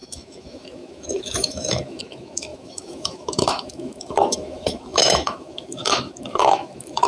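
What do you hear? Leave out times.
Dry white clay chunks being crunched and chewed.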